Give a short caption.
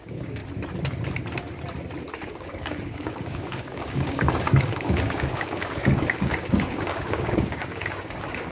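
Outdoor crowd noise: many voices at once.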